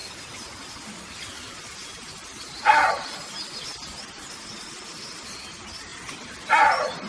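Roe deer buck barking: two short barks about four seconds apart.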